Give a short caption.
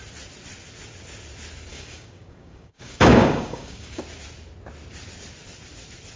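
A tool striking the sheet metal of a car door from inside, tapping out a dent: about fifteen irregular metallic knocks, each with a short ring.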